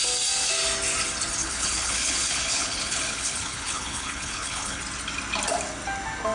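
Water pouring from a plastic pitcher into a stainless steel pot, splashing loudest in the first second and then running on more quietly.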